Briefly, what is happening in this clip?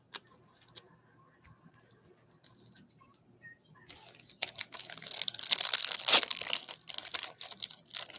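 A Stadium Club baseball card pack's crimped wrapper being crinkled and torn open by hand, in two loud spells of crackling.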